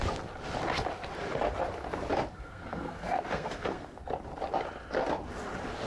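Handling noise: plastic wrap and a fabric bag rustling and crinkling, with irregular small knocks and clicks, as hands rummage among plastic-wrapped rugby balls.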